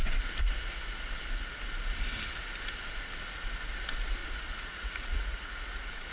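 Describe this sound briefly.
Riding a bicycle over a rough riverside path: wind buffets the microphone in low, uneven rumbles, and the bike gives occasional sharp clicks and rattles, over the steady rush of a fast river.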